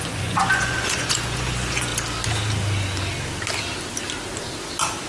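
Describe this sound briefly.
Grated jelly being spooned into a tall glass over crushed ice: soft wet squelching, with scattered light clicks of a spoon against the glass.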